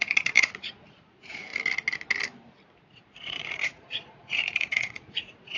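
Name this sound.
slate pencil scraping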